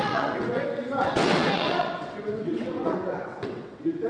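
A boxing glove landing a punch: one sharp smack about one and a half seconds in, with a short echo, over people talking.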